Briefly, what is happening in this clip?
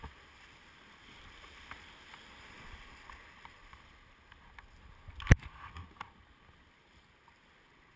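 River rapids rushing and splashing around a kayak, with low wind rumble on the microphone.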